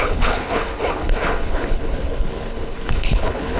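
Clicks and soft taps of hands working an ultrasound scanner's control panel, with a few sharp clicks, the loudest about three seconds in.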